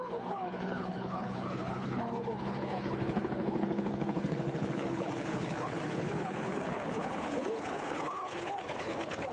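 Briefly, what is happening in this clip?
Bell AH-1S Cobra attack helicopter flying aerobatic manoeuvres overhead: its single turboshaft engine and two-blade main rotor run loud and steady. The pitch glides up and down as the helicopter banks, climbs and passes.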